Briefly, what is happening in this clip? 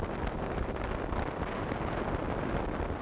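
Loud, steady wind rush buffeting the microphone of a camera riding on a moving motorcycle, mixed with the motorcycle's running noise.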